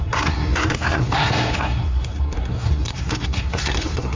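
Scattered light clicks and scrapes of a hand tool tightening a hose clamp on a radiator hose, over a steady low hum.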